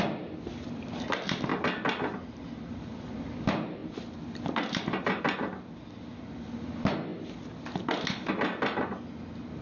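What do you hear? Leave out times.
Chiropractic drop table's drop section giving way under quick hand thrusts on the mid-back.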